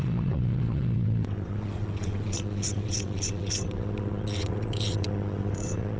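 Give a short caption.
Boat engine running with a steady hum.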